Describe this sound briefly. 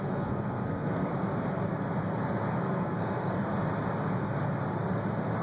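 Steady tyre and engine noise of a car driving through a long road tunnel.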